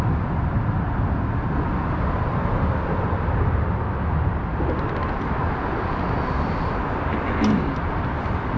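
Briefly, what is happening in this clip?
Small Mercury outboard motor on a kayak running steadily at low speed.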